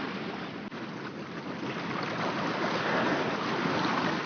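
Wind buffeting the microphone over the rush of sea water along a sailing boat's hull: a steady noise, with a brief drop about half a second in.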